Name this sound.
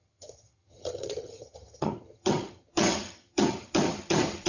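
hammer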